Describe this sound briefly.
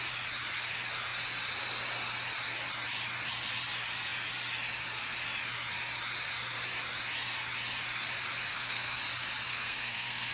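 An airbrush spraying paint, a steady hiss of air and paint, with a steady low hum underneath.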